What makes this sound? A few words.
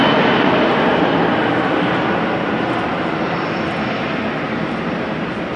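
jet engine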